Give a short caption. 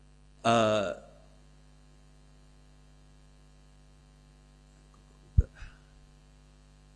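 Steady electrical mains hum running through the lectern microphone's sound system.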